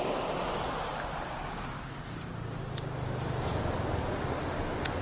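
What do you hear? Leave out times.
Water rushing steadily over a low concrete weir in an irrigation canal, a constant wash with a deep rumble beneath it. A few sharp clicks stand out.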